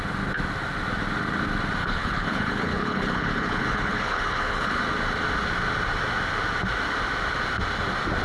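A fast mountain stream rushing over boulders, a steady hiss of water, with a low rumble that swells and fades in the first half and a few short sharp clicks.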